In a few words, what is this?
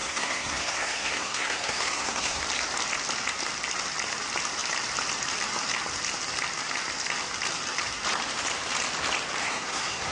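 audience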